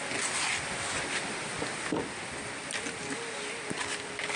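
Steady rushing outdoor noise, with a few scattered soft knocks. A faint steady tone comes in near the end for about a second and a half.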